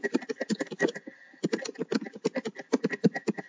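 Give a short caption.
Fast typing on a computer keyboard in runs of rapid key clicks with short pauses between them.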